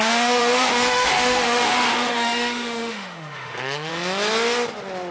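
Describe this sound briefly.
Drift cars' engines revving up and down hard while sliding, with tyre squeal over the top.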